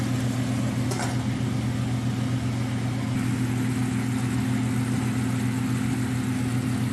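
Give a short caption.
A steady low mechanical hum over chicken livers simmering in adobo sauce in a stainless steel frying pan.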